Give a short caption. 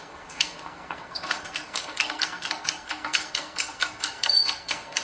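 Hydraulic bottle jack of a shop press being hand-pumped to press a wheel stud out of a hub: metal clicks as the hub is set in place.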